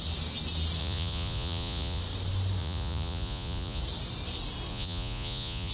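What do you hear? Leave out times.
Cicada singing.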